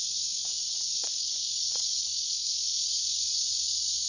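A steady, high-pitched chorus of summer insects buzzing without a break, with a few faint knocks in the first two seconds.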